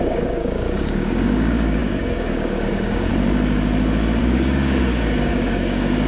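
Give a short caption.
2003 Nissan Patrol Y61's 3.0-litre four-cylinder turbodiesel working up a rocky climb, its revs rising and falling as the truck crawls over the rocks.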